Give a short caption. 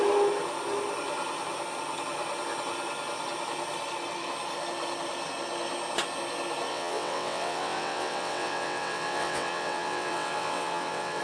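Milling machine running a slitting saw at about 82 rpm, cutting a slot in a steel block with a steady whine and grind and two sharp clicks along the way.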